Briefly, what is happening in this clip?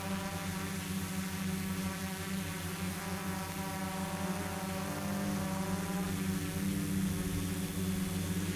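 Hexacopter's electric motors and propellers running in a hover: a steady hum of several close pitches that drift slightly up and down.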